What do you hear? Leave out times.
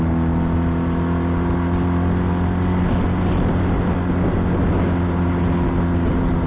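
1970 Honda CB175's air-cooled parallel-twin engine under way.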